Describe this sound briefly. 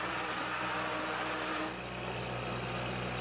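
Passenger cars of a moving train rolling past at trackside, their steel wheels running steadily on the rails.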